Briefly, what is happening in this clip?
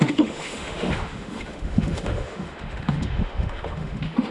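Water lapping and knocking against the hull of a fishing kayak in irregular small thumps, with wind on the microphone.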